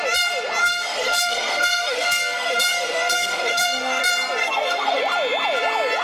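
Protest noisemakers: several horns blaring together in steady held tones, pulsing about twice a second. About four and a half seconds in they are joined by a fast up-and-down siren wail.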